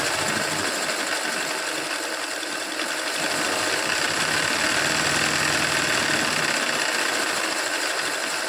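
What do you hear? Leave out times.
Sewing machine running fast for free-motion embroidery, satin-stitching petal shapes in thread.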